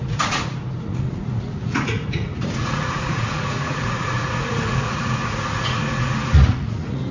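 Coffee shop interior ambience: a steady low hum with a few scattered knocks and clatters, the loudest a low thump about six and a half seconds in, and a stretch of steadier higher-pitched noise for a few seconds before it.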